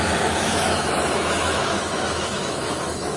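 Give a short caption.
A handheld butane gas torch burns with a steady hiss as it heats a scooter crankcase's bearing housing, expanding the housing so the crankshaft bearing can drop in. Motorcycles and cars pass by several times, their engines swelling and fading, and there is a single sharp click late on.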